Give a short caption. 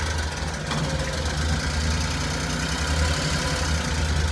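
The 1993 Suzuki Carry's small three-cylinder engine idling steadily.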